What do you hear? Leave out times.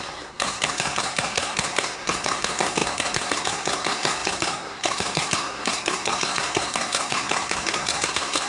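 Valken SW1 paintball marker, with its suppressor-style MP5 barrel, firing long strings of rapid shots.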